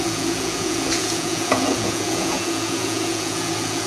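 Ghee sizzling faintly in a nonstick frying pan on the burner as a silicone spatula spreads it, over a steady low hum, with a couple of light spatula taps between one and two seconds in.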